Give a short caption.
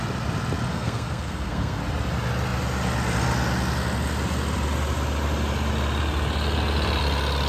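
Diesel farm tractors hauling heavily loaded sugarcane trolleys drive past, their engines running steadily under load.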